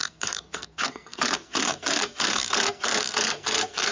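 Cordless impact wrench driving a puller's forcing screw in a quick run of short bursts, about three a second, as the puller presses the two halves of a cast gearbox case apart.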